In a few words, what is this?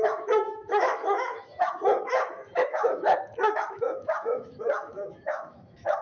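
dog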